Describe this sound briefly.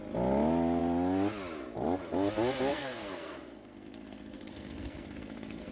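Small handheld chainsaw cutting upright olive branches, its motor pitch swooping up and down as it revs and bites into the wood.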